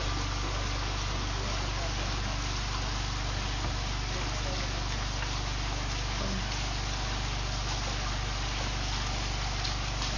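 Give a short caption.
Water jetting from a pipe outlet into a concrete fish pond: a steady splashing hiss over a low steady hum.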